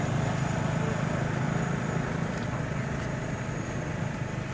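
A motor vehicle's engine running, a steady low hum that slowly fades.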